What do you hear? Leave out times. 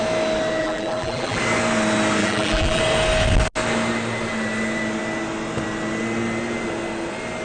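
Vacuum cleaner running.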